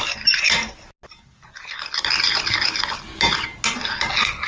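A spoon stirring shampoo and shaving foam in a glass bowl: a scraping hiss with several sharp clinks of the spoon against the bowl, and a short silent pause about a second in.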